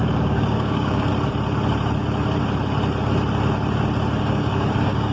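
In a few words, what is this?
car engine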